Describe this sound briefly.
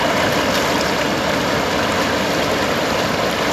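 Shallow river water rushing steadily over and between rocks.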